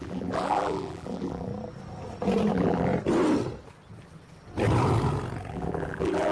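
Lionesses snarling and roaring in three loud bursts, warning off crocodiles approaching their kill.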